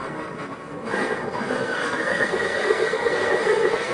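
Radio-controlled scale monster truck's motor and drivetrain whining at high revs as it spins donuts on loose dirt, its tyres spraying dirt. The whine rises in level about a second in and then holds steady.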